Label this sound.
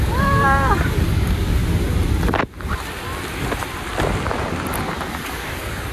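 waterfall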